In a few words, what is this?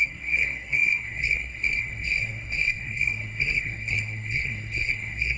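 cricket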